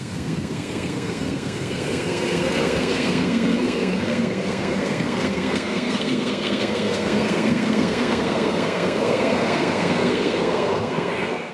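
SKM EN71 electric multiple unit moving past along the platform track, a loud steady rumble of wheels and traction equipment. It cuts off abruptly near the end, followed by a quieter steady hum.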